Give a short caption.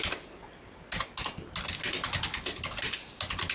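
Typing on a computer keyboard: runs of quick keystrokes broken by short pauses.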